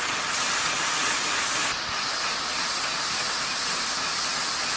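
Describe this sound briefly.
Steady hiss of steam from a 1:5 scale live-steam model of the Swiss A 3/5 locomotive no. 705, with no distinct exhaust beats.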